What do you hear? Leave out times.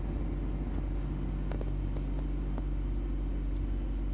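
Inside a MAZ-203 compressed-natural-gas city bus under way: steady engine and running noise with a low hum.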